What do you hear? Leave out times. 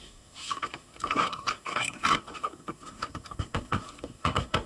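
Handling noise of a hard plastic Black & Decker battery charger case and its loose circuit board and wiring being fitted inside: scattered clicks, taps and rubbing of plastic.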